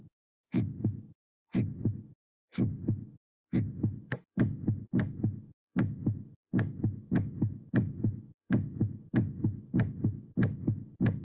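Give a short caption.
A basketball being dribbled: a run of low bouncing thuds, each with a sharp slap on top.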